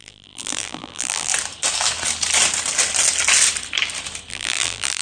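Clear plastic cellophane wrapping crinkling as it is torn and peeled off a small box by hand, in irregular bursts that start about half a second in.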